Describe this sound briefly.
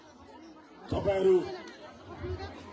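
People talking among crowd chatter.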